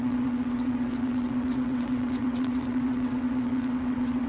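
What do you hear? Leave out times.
A steady low hum throughout.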